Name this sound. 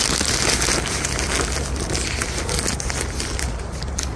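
dry leaves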